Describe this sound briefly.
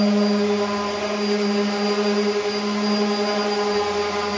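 DeWalt 5-inch orbital palm sander running with 220-grit paper on wood, a steady motor hum that swells and eases slightly as it is worked across the surface.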